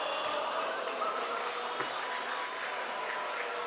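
Live audience applauding and laughing in a hall, in reaction to a joke's punchline.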